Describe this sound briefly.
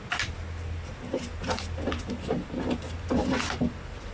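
A sheet of paper being folded by hand on a tabletop: faint rustling, sliding and crisp creasing at irregular moments.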